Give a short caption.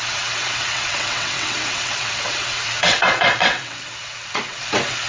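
Onions, bell peppers and mushrooms sizzling in oil in an electric skillet while being stirred with a silicone spatula.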